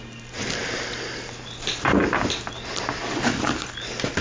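A deck of tarot cards being picked up and shuffled. Soft clicks, taps and riffling start about two seconds in.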